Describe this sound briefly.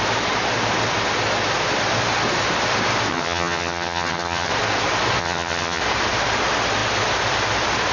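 Steady rushing and churning of a car ferry's propeller wash at the stern, over a low steady hum from the ferry's engine.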